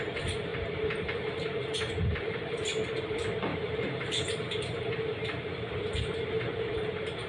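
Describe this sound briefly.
Eating sounds: irregular wet clicks and smacks of chewing and handling food, over a steady low hum.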